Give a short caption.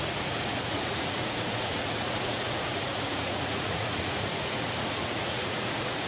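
Water from a garden fountain splashing steadily into a pond, an even rushing hiss with a faint low hum underneath.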